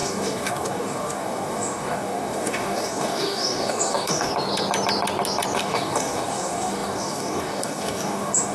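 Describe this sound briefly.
Small songbirds chirping and calling.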